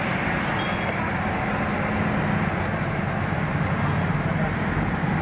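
Two EMD diesel locomotives running side by side on parallel tracks: a steady drone of their diesel engines mixed with the rumble of the trains approaching.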